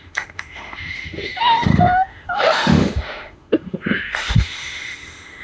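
A sleeping man snoring: three long snores.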